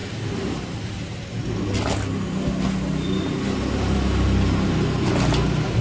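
Aluminium pot of turmeric water boiling hard, a steady bubbling hiss with a low rumble that builds from about one and a half seconds in, as the first raw potato slices go in. Two short clicks sound, about one and a half seconds in and again near the end.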